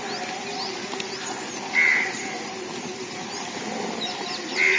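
Bird calls: two short, loud calls about three seconds apart, over the steady chirping of small birds and a faint steady hum.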